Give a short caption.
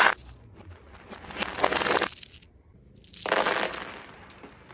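Small hard beads, marbles and plastic dice clattering and scattering across a laminate floor.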